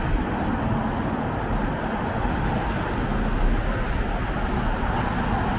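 Steady city street noise of traffic running, with no single vehicle passing by.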